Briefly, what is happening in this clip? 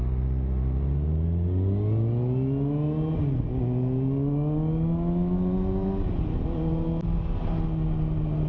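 Sport motorcycle engine pulling away from low speed.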